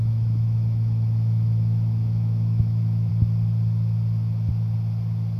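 Steady low machine hum, with a few faint ticks about two and a half, three and a half and four and a half seconds in.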